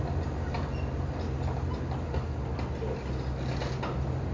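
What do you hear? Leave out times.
Heavy diesel engines of an excavator and a dump truck running steadily, with rocks clattering and tumbling as the raised dump-truck bed tips its load.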